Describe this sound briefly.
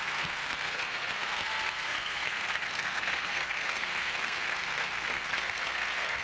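Theatre audience applauding steadily, with a few scattered calls over the clapping.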